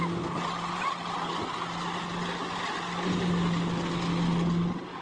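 Kubota DC70 combine harvester working through ripe rice, its diesel engine running under load with a steady drone over a continuous hiss from the cutting and threshing machinery.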